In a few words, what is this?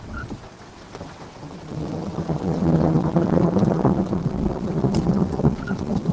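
thunder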